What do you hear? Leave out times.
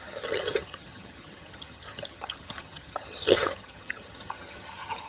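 Close-miked eating sounds of rice cake dumpling soup.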